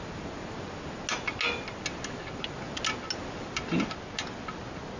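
Hand ratchet on a socket extension working at the clutch and flywheel bolts: sharp metallic clicks and clinks at uneven intervals, the two loudest about one and a half seconds in, one with a short ring, and a duller knock near four seconds.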